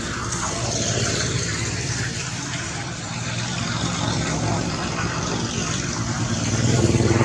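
A motor vehicle's engine running steadily with a low hum, growing louder about seven seconds in and easing off near the end.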